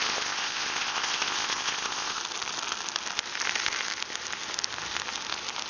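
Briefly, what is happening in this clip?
Fried rice sizzling steadily on a hot electric hot plate, with a wooden spatula now and then scraping across the plate as it scoops rice into a bowl.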